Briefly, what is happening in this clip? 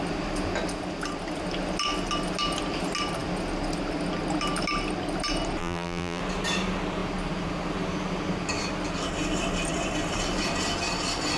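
Metal spoon clinking against a glass bowl while custard powder is stirred into milk to dissolve it without lumps. The clinks are irregular and ringing, some in quick clusters, over a steady low hum.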